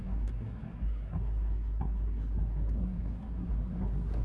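Steady low rumble of a car driving along a road, heard from inside the cabin, with a low steady hum and a few faint ticks.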